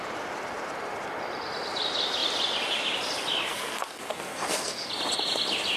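A songbird sings over a steady outdoor background hiss, two phrases starting about one and a half seconds in, each a quick run of notes falling in pitch. There is a sharp knock about three and a half seconds in, and light rustling steps on the forest floor near the end.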